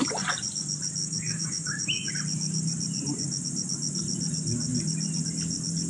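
Insects chirping steadily in a fast, even pulse of about seven a second, with a few short bird chirps about one and a half seconds in.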